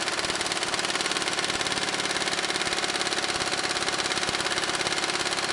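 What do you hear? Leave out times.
Impact wrench hammering without a break through a thin-wall deep lug nut socket on a torque dyno.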